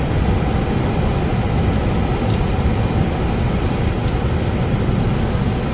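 Steady rumble of a car driving on a paved road, heard from inside the cabin: tyre and engine noise with no change in pace.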